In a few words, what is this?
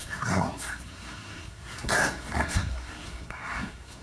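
dog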